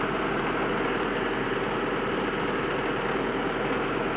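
Vermeer SC60TX stump grinder's engine idling steadily, throttled down; the low end of the engine sound drops away just before the end.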